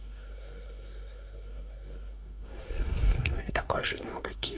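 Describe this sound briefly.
Soft whispering close to the microphone, in several short bursts with quiet pauses between them.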